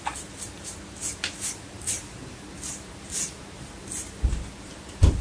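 Toothbrush bristles being flicked with a finger to spatter watercolour paint onto paper: a run of short, high, scratchy flicks about two a second. Two low thumps come near the end, the second the loudest.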